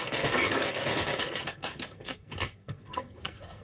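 Straight-stitch sewing machine stitching through a paper pattern and cloth: a soft run of quick needle clicks for about the first second and a half, slowing to scattered single ticks.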